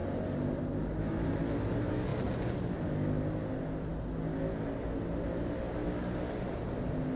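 Motorcycle engines running at speed inside a road tunnel, led by the very loud exhaust of a GT motorcycle riding just ahead. The engine notes hold steady and shift slightly in pitch, over a constant rush of wind and road noise.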